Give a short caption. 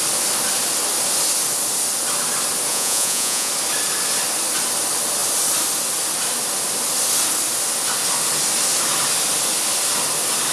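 LVD Axel Linear 4 kW laser cutting machine cutting holes in sheet metal: a loud, steady hiss of the assist-gas jet at the cutting head, with the machine running under it.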